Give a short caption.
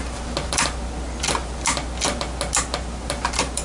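Computer keyboard keys tapped in short irregular runs.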